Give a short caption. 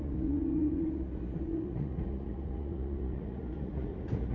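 Sotetsu 10000 series train's Mitsubishi IGBT-VVVF inverter and traction motors, heard from inside the car as it accelerates away from a station.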